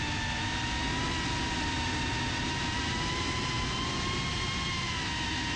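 FPV drone's brushless motors and propellers whining steadily, the pitch drifting gently up and down with the throttle over a rushing noise. The pitch rises near the end as the drone banks.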